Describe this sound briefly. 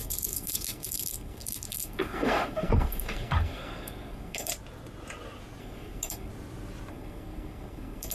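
Gemstone bead bracelets handled close to the microphone.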